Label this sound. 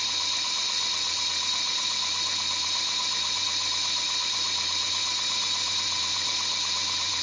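belt grinder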